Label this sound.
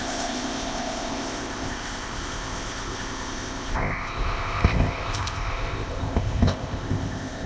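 farm machine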